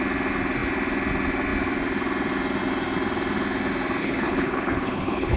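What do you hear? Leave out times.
Small boat under way, water rushing and splashing along the hull over the steady whine of a 2,000-watt e-bike motor driving a converted outboard.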